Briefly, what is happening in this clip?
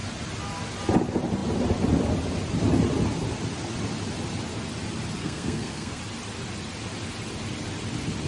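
Heavy rain pouring down steadily.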